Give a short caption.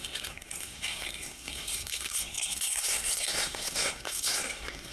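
Kittens chewing a crunchy Kurkure snack.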